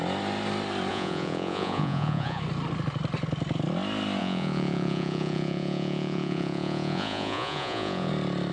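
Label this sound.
dirt bike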